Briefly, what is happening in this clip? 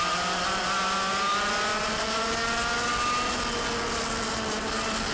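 Racing dirt kart's engine running hard at high revs.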